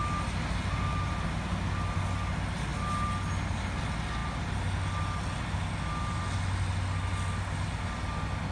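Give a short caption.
Heavy diesel road-construction machinery of an asphalt cold-milling crew running steadily.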